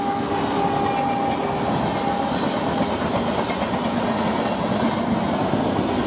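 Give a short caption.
Horn of a WDM-3D ALCO diesel locomotive.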